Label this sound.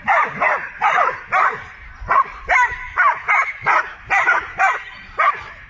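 dog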